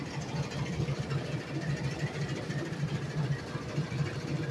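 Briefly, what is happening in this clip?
Massey Ferguson 186 combine harvester's Perkins A4.212 four-cylinder diesel running steadily under load, with the threshing machinery and reel working as it cuts wheat.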